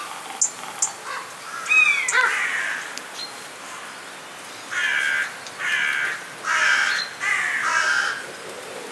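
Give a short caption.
Eurasian jays giving harsh, rasping screeches, many short calls one after another.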